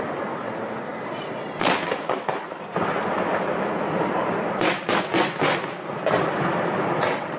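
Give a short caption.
Aerial firework shells bursting, heard at a distance as sharp bangs. They come singly and in clusters.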